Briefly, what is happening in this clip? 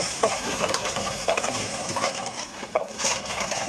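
Broken concrete chunks and slurry sliding out of a transit mixer drum and down its chute.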